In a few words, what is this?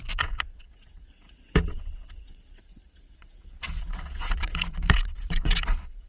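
diver bubbles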